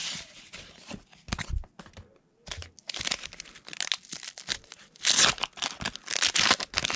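Baseball cards riffled and handled by hand, then a 1982 Donruss wax pack being torn open, its wax paper wrapper crinkling and tearing, loudest in the last two seconds.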